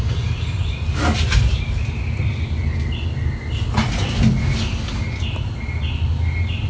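A bird chirping over and over, short calls about two a second, starting about two and a half seconds in. Underneath runs a low steady rumble, with a couple of brief rustling knocks.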